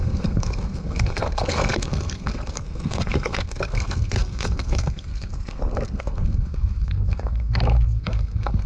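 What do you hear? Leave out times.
Live catfish flopping and twisting on wet, cracked mud, making irregular wet slaps and squelches.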